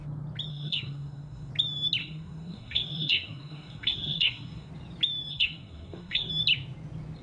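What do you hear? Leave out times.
Male prenjak.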